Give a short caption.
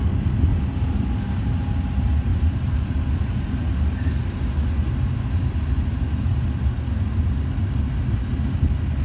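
Manifest freight train's cars rolling past a level crossing: a steady low rumble that stays even throughout, with road vehicles idling as they wait for the train.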